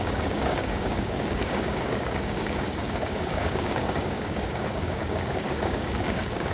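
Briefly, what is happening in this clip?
Steady rain falling on a street and lawns.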